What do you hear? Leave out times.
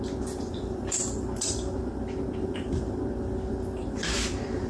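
A few light, sharp clicks and knocks of kitchen utensils at the stove.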